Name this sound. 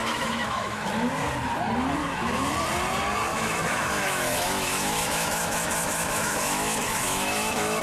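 drifting car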